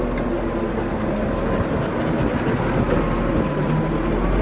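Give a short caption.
An engine running.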